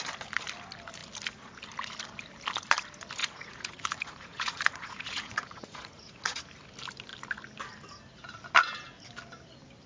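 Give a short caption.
Sliced bitter gourd being washed by hand in water in a steel bowl.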